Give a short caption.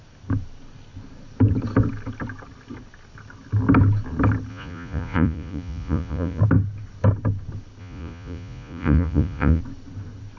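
Irregular knocks and thumps on the plastic hull of a Native Watercraft Slayer Propel 10 pedal kayak, carried straight into a camera mounted on the boat.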